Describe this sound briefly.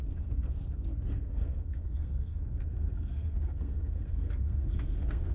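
Car driving, heard from inside the cabin: a steady low rumble of engine and road noise, with a few faint knocks.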